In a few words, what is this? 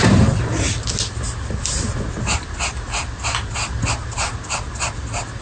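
paintbrush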